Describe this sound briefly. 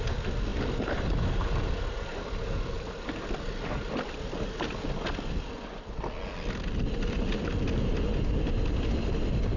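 Electric mountain bike ridden over rough trail: tyre noise and wind rumbling on the microphone, with many short rattles and knocks from the bike.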